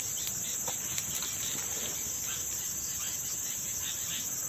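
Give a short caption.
Steady high-pitched insect chorus.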